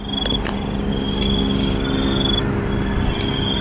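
Night insects trilling in repeated high-pitched bursts, each about half a second to a second long, over a steady low hum. Two light clicks come in the first second.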